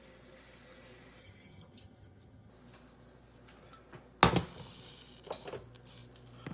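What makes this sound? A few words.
faucet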